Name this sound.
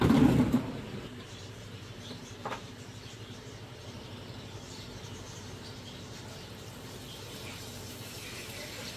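pouring liquid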